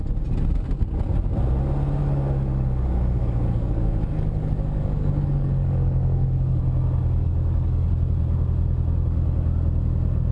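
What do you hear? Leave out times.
Diamond trainer aircraft's piston engine starting: after a faint click.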